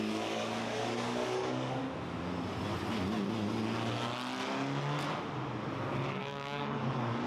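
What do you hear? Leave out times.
Rally cars, a Mitsubishi Lancer Evolution among them, accelerate past one after another, their engine pitch climbing and dropping again and again.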